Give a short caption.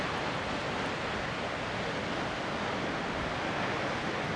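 Steady rushing of Mutarazi Falls mixed with wind.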